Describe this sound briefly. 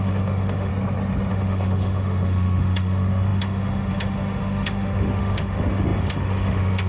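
Heavy earthmoving machinery with a diesel engine running steadily as a loud low drone.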